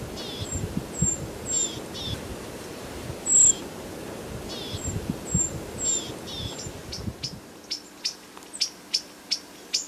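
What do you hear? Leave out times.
Wind gusting over the microphone with a few short, high bird chirps.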